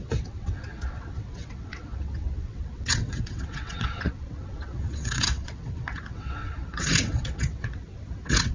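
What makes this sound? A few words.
correction tape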